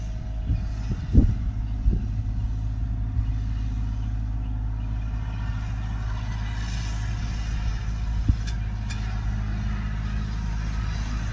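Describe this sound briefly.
Compact tractor's diesel engine running steadily as the tractor drives past.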